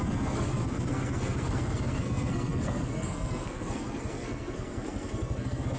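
TVS Apache 180 motorcycle's single-cylinder four-stroke engine running at low speed as the bike rides over a rough dirt trail, a little quieter in the second half.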